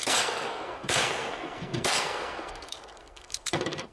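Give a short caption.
Rapid gunfire from lever-action rifles and pistols: many shots in quick strings with short lulls between, the steel plate targets ringing when hit.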